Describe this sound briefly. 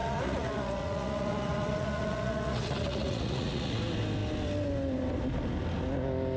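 Turbocharged Yamaha YXZ1000R side-by-side's inline three-cylinder engine running hard, heard from on board.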